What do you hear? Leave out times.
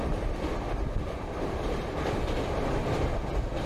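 Indian Railways sleeper coach running at speed, heard from inside: a loud steady rush of wheel and track noise with the clatter of wheels over rail joints.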